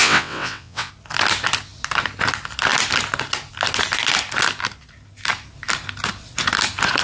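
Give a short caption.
Crinkly plastic candy wrappers crackling and tearing as they are handled and pulled open, in irregular spells with short pauses.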